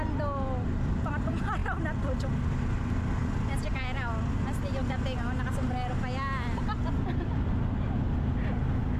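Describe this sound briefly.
Steady rumble of a moving auto-rickshaw heard from inside its passenger cabin, with wind buffeting the microphone. Women's excited voices and laughter ride over it.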